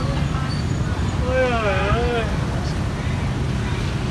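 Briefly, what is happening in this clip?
Steady low rumble of road traffic.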